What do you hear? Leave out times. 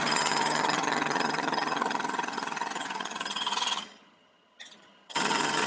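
Pneumatic jackhammer breaking up alley pavement, running loud and continuous.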